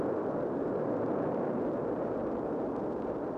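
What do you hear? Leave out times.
Rocket launch noise on an old film soundtrack: a steady rushing roar of rocket engines at lift-off.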